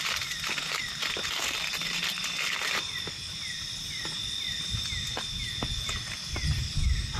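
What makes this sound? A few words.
insects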